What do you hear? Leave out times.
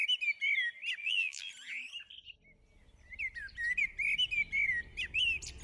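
Many birds chirping and calling over one another.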